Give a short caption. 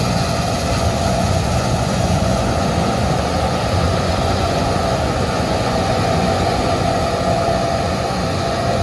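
Gleaner R62 combine harvesting soybeans, its engine and threshing machinery running steadily with a deep hum and a faint steady whine.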